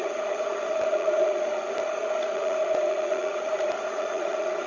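Aucma 6.5-quart, 660 W tilt-head stand mixer running steadily as it mixes a thick batter, its motor giving a steady whine with a faint click about once a second.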